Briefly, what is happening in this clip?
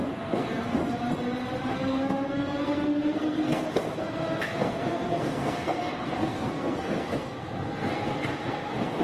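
MF67 Métro train at a station.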